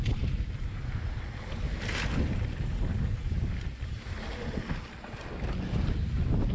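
Wind rumbling against the microphone of a mountain biker's action camera while riding a dirt trail, with tyre-on-dirt noise beneath it. A short hiss stands out about two seconds in.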